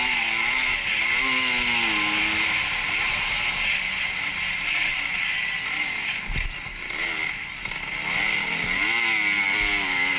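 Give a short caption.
Motocross dirt bike engine under hard riding, its pitch rising and falling again and again as the rider works the throttle and shifts.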